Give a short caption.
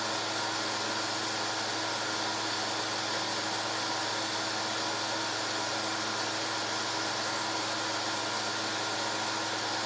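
Steady mechanical whir and hiss with a constant low hum, unchanging throughout, with no sound of its own from the silent home-movie footage.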